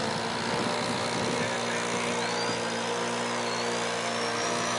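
Radio-controlled model Spitfire's engine droning steadily in flight, with a faint high whine that rises slowly in pitch through the second half.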